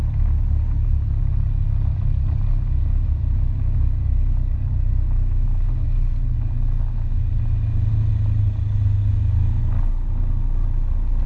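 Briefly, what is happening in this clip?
All-terrain vehicle's engine running close to the camera on a dirt trail.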